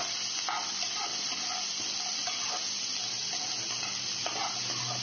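Diced onions and green chillies sizzling as they are sautéed in hot oil and butter in a kadai, with a steady hiss throughout. A metal slotted spatula stirs them, scraping against the pan every second or so.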